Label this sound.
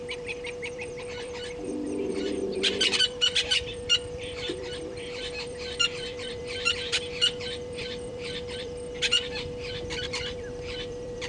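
animal calls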